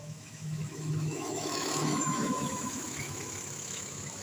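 Diesel-electric locomotive passing close by with a passenger train, its engine running with a steady low hum under the noise of the wheels on the rails. It is loudest about two seconds in, as the locomotive goes by, and then the coaches roll past.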